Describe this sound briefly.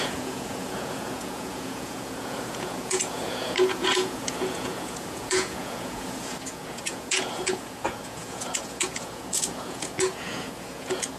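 Irregular small clicks and ticks, some in quick pairs, of a metal Allen key being seated in hex socket screws and turned against their washers, the screws on a mounting plate tightened a little at a time in turn.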